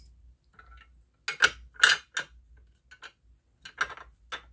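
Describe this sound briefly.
Manual fire alarm pull station being opened and reset by hand: over a dozen sharp clicks and clacks of its hinged cover, pull handle and inner parts knocking against the metal and plastic housing, in irregular bunches.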